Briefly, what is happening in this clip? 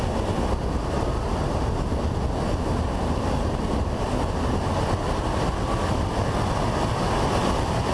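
Steady rush of wind over a roof-mounted action camera at track speed, with the muffled running of the Renault Clio 182's 2.0-litre four-cylinder engine and tyre and road noise underneath.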